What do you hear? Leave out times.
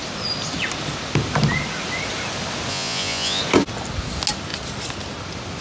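Small birds chirping and twittering.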